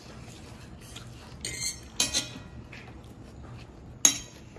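Metal cutlery clinking and scraping on ceramic dinner plates: a short scrape about one and a half seconds in, a couple of clinks just after two seconds, and one sharp clink, the loudest, a little after four seconds.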